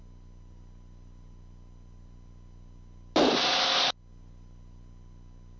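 A burst of radio static on the aircraft's radio audio feed, starting suddenly about halfway through, loudest at its onset and cutting off sharply after under a second, like a squelch break or a keyed transmission with no words. Under it runs a faint steady low hum.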